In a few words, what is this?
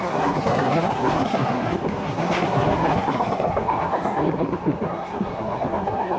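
freight train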